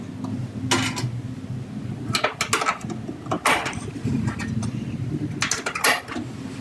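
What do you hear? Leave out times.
Light metal clicks and clinks at irregular intervals, from cotter pins being fitted into propane grill burners and from hands knocking the steel burner tubes and cooking grate.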